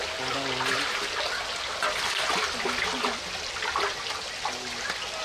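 Water running and trickling steadily, with irregular splashes and slaps as a rohu fish is handled in and lowered into a pot of water; the loudest splash comes about two seconds in.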